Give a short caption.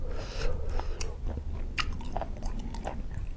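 Close-miked chewing of spicy gopdori-tang, a chicken and beef intestine stew: steady wet, smacking mouth sounds with many sharp clicks as mouthfuls are chewed.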